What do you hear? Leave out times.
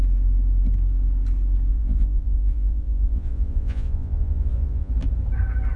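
A car moving off across wet asphalt, with a steady hiss of noise. It cuts off suddenly to a deep, steady rumble heard from inside a moving car's cabin.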